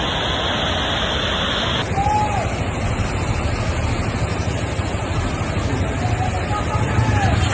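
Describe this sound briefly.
Floodwater rushing through a street in a steady noisy rush, with rain and indistinct voices of onlookers.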